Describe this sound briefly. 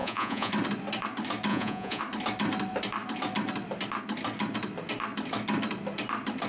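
Eminence 6K projectile sizer running, with a fast, regular mechanical clicking as its punch and transfer bar push .38 Special semi-wadcutter bullets through the sizing die, over a steady high whine from its motor drive.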